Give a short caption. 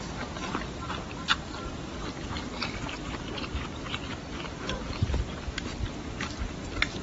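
A person eating instant pancit canton noodles with chopsticks: faint chewing and small mouth clicks throughout.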